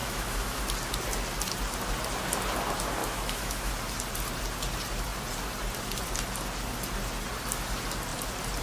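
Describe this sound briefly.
Steady rain with scattered drop ticks, layered over low steady hum tones: fixed frequency tones of about 55, 117 and 221 Hz.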